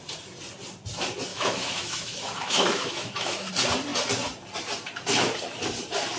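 Plastic bags crinkling and rustling as plastic-wrapped food packets are pushed into a cardboard box, in irregular bursts, with the box's cardboard flaps rubbing and bumping.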